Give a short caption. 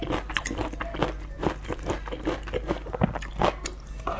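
Close-up mouth sounds of eating thick noodles.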